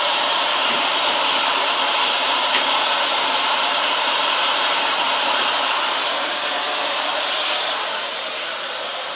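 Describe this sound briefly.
Steady hiss of air rushing through the small plasma cutter's torch and unit.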